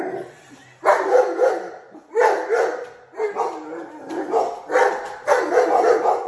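A dog barking excitedly at lions on the television: a run of short, gruff barks in clusters, roughly two a second, with brief pauses between clusters.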